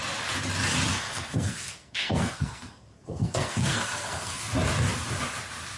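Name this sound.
utility knife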